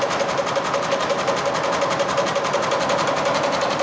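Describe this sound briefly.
Multi-head industrial embroidery machine stitching steadily, a rapid, even chatter of needle strokes.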